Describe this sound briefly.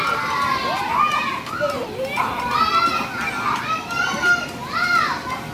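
A group of young children playing noisily together, many high voices shouting and calling over one another without a break.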